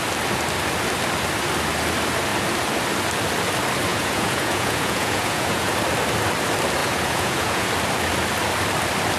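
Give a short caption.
Heavy rain falling in a steady, even hiss.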